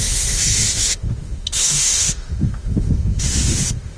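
Aerosol can of engine degreaser sprayed in three short hissing bursts, the first about a second long and the other two shorter, over a low rumble.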